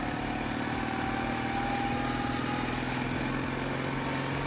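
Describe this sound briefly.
Motorcycle engine running steadily under way.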